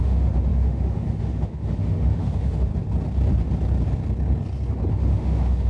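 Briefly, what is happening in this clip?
Fishing boat under way in a heavy swell: a steady low rumble of the engine, with water rushing and breaking along the hull.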